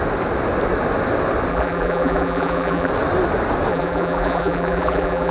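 Steady rush of a fast, rocky river flowing over stones.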